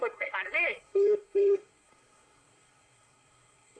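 Telephone line during a phone-in call: a brief stretch of talk, then two short identical beeps about half a second apart, the loudest sounds here. After them only a low steady hum remains.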